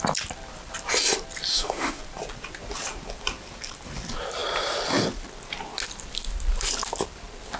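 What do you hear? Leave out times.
Close-miked biting and chewing of fried chicken with rice, eaten by hand, with crunches from the crispy fried chicken skin as many irregular sharp clicks.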